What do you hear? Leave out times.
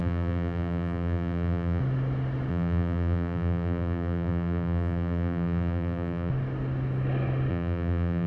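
A steady low drone from an electric guitar through effects opens the set, holding one deep pitch with fainter higher tones above it and swelling gently in level.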